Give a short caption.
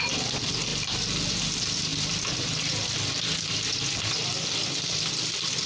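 Dried fish (daing) frying in hot oil in a wok, with a steady sizzle and scattered crackling pops.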